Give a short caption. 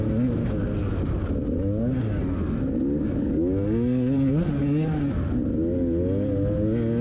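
Dirt bike engine revving up and down as it is ridden off-road.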